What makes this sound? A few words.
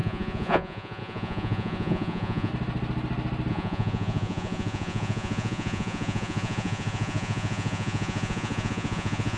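engine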